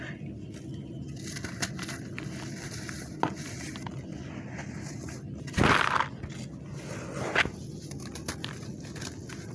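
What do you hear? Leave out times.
Dry sandy soil being crumbled and sifted by hand in a plastic tub: scattered soft crunches and grainy trickles.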